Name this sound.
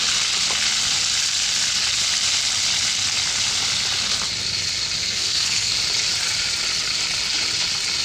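frying oil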